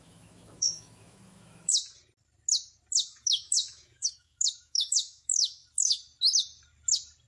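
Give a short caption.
Saffron finch singing.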